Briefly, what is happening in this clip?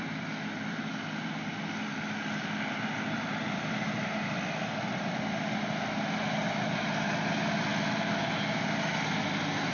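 Passenger hovercraft's engines and ducted propellers running loudly and steadily with a deep hum.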